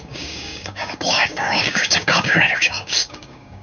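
A man's voice whispering and muttering under his breath, breathy and unvoiced, in several short spurts.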